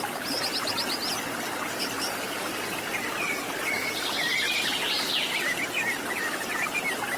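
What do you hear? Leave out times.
Steady rush of a waterfall with wild birds calling over it, rapid high trills and chirps coming in clusters several times. It is a nature-sound recording of the kind played to caged songbirds to stir them into singing.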